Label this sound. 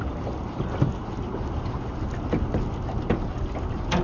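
boat motor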